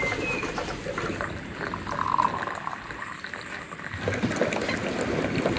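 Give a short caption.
Tea and hot water being poured into glass tea cups from a teapot and a samovar's tap, a thin stream trickling into the glass.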